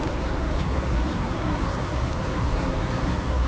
TEGSPLAN, Umeå, Sverige - Posting Letters
Norrland, Sverige, 8 May 2020